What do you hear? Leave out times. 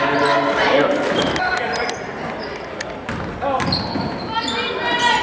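Live game sound on a basketball court: a basketball bouncing on the hardwood floor, with sharp short knocks throughout, under several voices calling out across the court.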